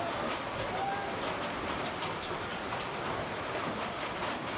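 Heavy rain mixed with hail pelting a wet concrete lane: a dense, steady hiss laced with many small, sharp hailstone impacts.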